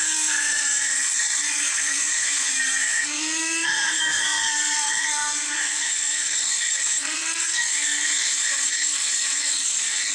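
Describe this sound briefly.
Handheld rotary tool with a pink grinding stone, spinning up and grinding the metal of a jam jar lid. Its high whine wavers and dips as the stone bears on the metal, over a steady grinding hiss.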